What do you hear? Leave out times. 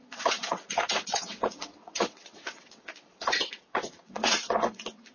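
Irregular clunks, clicks and scrapes of an unbolted steering rack being shifted and twisted by hand against the subframe of a Mercedes-Benz Vito; the rack moves but will not turn sideways to come out.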